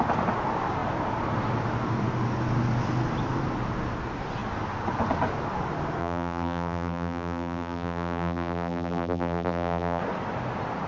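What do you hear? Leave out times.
Street traffic: cars going by close, a steady road noise, while an antique Brill single-truck electric trolley approaches along the street track.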